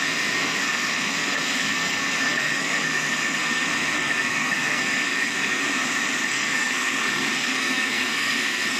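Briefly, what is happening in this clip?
Sawmill log band saw running steadily: an even mechanical noise with a constant high whine.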